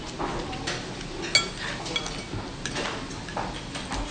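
Metal spoon and fork clinking against a ceramic bowl while eating, with one sharp ringing clink about one and a half seconds in and a few lighter taps.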